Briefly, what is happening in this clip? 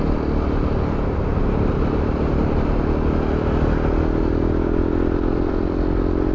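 Motorcycle engine running on the move, under a steady rumble of wind and road noise.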